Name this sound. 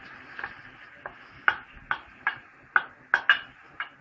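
wooden spoon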